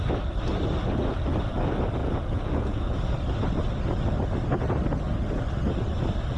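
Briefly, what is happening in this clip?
Wind buffeting the microphone of a camera on a moving bicycle: a steady, loud low rumble.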